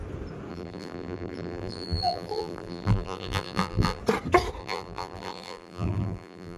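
Dog panting in quick, even breaths, about three or four a second, for a couple of seconds in the middle, with a few brief whimpers just before.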